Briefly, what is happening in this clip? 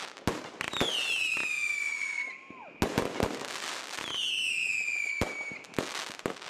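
Aerial fireworks going off in quick succession: sharp bangs and crackling.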